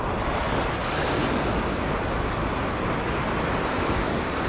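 Steady rushing noise of surf breaking and washing up the beach.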